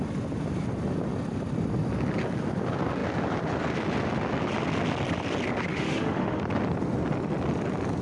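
Wind buffeting the microphone on a moving motorcycle, over the bike's engine and tyre noise: a loud, steady rushing.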